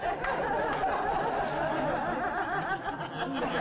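Audience laughing and chattering in a large hall, many voices overlapping.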